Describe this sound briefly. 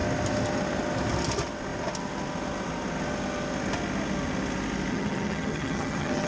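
An engine running steadily, with a faint whine that rises and falls in pitch several times.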